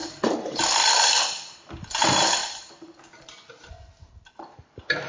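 Chain hoist ratcheting in three loud strokes as it lifts a heavy cast-iron cane-mill roller, then fainter clicks and a sharp clank near the end.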